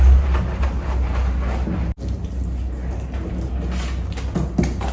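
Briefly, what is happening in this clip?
Hands scrubbing shampoo lather into a wet basset hound's coat in a stainless steel grooming tub: wet squishing and dripping, over a steady low hum.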